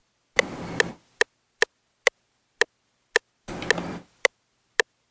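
FL Studio's metronome clicking on each beat, slowing as the tempo is lowered from 146 toward 110 BPM: about two and a half clicks a second at first, falling to under two a second by the end.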